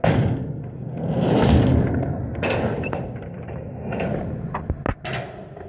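Skateboard dropping in on a concrete ramp: a sharp clack as the board tips over the coping, then the rumble of its wheels rolling on concrete, swelling about two seconds in, with a couple of sharp knocks of the board along the way.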